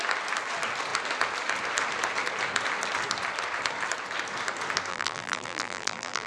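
Audience applause, dense clapping that slowly thins and fades out near the end.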